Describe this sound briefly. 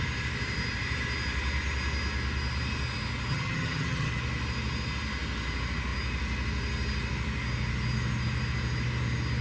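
Cessna Citation CJ2's turbofan engines idling, a steady whine over a low rumble.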